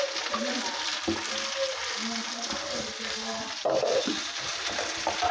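Curry simmering and sizzling in an aluminium pressure-cooker pot, a steady hiss, while a ladle stirs it, with one louder scrape about four seconds in.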